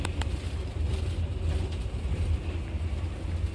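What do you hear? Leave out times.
Cabin sound of a coach bus under way: a steady low rumble of engine and tyres with a faint engine drone, broken by a few short louder noises, the longest about half-way through.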